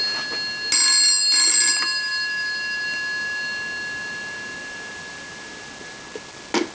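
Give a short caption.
GPO 312 Bakelite telephone's bell ringing for an incoming call.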